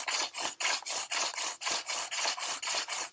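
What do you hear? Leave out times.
Hand drill friction fire: a goldenrod spindle spun back and forth between the palms, grinding into the notch of a western red cedar hearth board in a fast rhythmic wood-on-wood rubbing.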